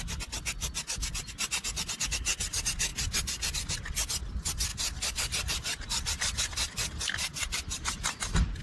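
Aerosol can of Rust-Oleum filler primer spraying, a rapid rasping sputter of pulses with a short break about halfway through and again near the end.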